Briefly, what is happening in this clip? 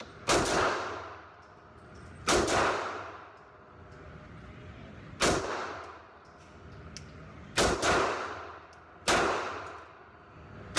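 Glock 19 Gen 4 9mm pistol being fired.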